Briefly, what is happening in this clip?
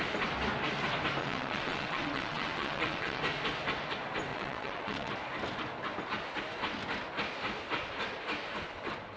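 Steam tourist train's passenger carriages rolling past, their wheels clacking over the rail joints in a quick, regular rhythm that fades as the train pulls away.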